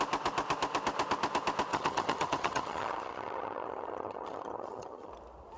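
A Browning Automatic Rifle in .30-06 firing one continuous full-auto burst, about eight shots a second, from a magazine loaded with 30 rounds. The burst ends about three seconds in, and the report rings on and fades over the next two seconds.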